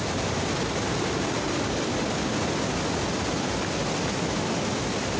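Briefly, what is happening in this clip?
Loud, steady rush of a swollen, muddy stream tumbling over rocks and small cascades.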